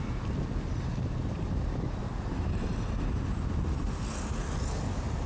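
Wind buffeting the microphone and a low road rumble from a bicycle-mounted or handheld camera riding along a street with motor traffic. A brief hiss comes about four seconds in.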